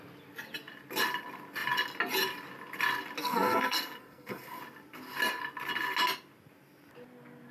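A steel ladle scraping and clinking against a kadhai as makhana (fox nuts) are stirred and roasted in ghee. The strokes come in irregular bursts with a short metallic ring and stop about six and a half seconds in.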